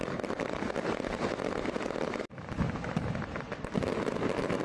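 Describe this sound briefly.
Fireworks display: ground fireworks and aerial shells going off together in a dense, continuous barrage of bangs and crackles.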